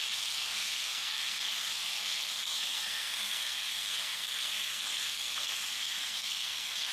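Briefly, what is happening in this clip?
Thinly sliced marinated pork sizzling in hot oil on a griddle pan.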